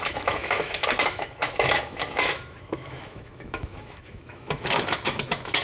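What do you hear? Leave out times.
Compressed air hissing out of a resin-casting pressure pot's release valve as the pot is vented before opening. The hiss is steady.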